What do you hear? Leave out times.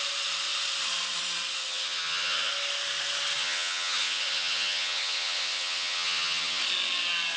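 Angle grinder with a cutting disc running under load as it cuts a hole through a sheet-metal control-panel enclosure: a steady grinding hiss over a held motor whine, broken off briefly a few times.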